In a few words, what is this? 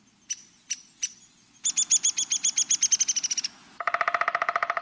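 goose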